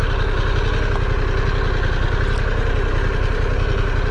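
Harley-Davidson Pan America's liquid-cooled Revolution Max 1250 V-twin idling steadily, a low even rumble of rapid firing pulses.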